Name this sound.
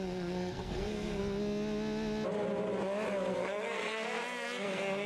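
UTV engine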